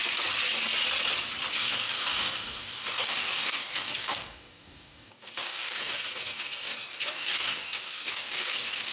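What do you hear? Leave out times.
Die-cast Hot Wheels toy cars rattling as they roll down the spiral plastic ramp of a Fast Lane parking garage playset.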